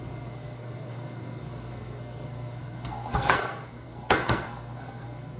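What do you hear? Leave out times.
A chef's knife knocking and scraping against a plastic cutting board while cutting tuna belly.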